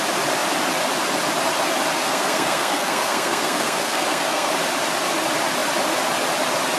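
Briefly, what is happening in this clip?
A shallow stream running over rocks and small cascades: a steady rush of flowing water.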